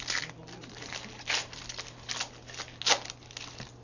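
A card pack's wrapper crinkling in four or five short bursts as it is handled and opened.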